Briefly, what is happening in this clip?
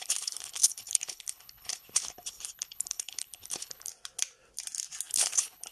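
Foil wrapper of a Pokémon trading card booster pack being torn open and crinkled by hand.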